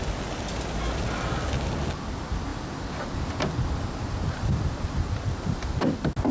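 Mailbox lid knocking shut: a sharp knock about three seconds in and two louder ones close together near the end, over a steady low outdoor rumble.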